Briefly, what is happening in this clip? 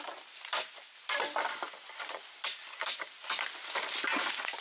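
Irregular sharp knocks and clatter of bamboo: poles dropped onto a pile and knocking together, and a machete chopping and splitting into bamboo.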